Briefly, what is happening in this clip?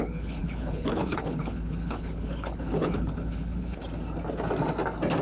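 Caterpillar 434E backhoe loader's diesel engine running steadily while its backhoe bucket scrapes through soil and loose paving stones, with irregular clattering and knocking of stone blocks against the steel bucket and each other.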